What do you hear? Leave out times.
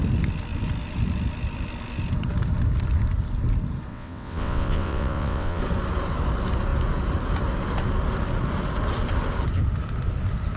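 Wind buffeting the microphone and rolling noise from a bicycle being ridden, with a few light clicks. The sound changes abruptly several times.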